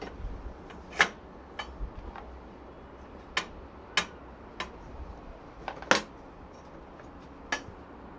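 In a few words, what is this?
metal extrusion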